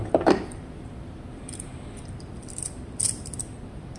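A few faint, light metallic clicks as the small brass cylinder of a Miwa DS wafer lock is handled and a thin tool is brought to its keyway, the loudest cluster near the end.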